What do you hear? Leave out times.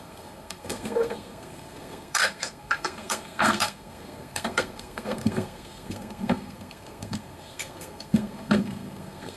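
Irregular clicks, clatters and light knocks of cables, plugs and small equipment being handled while tangled wiring is sorted out.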